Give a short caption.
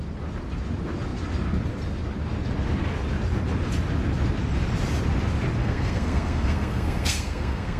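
CSX freight train rolling past, its cars making a steady, loud low rumble on the rails.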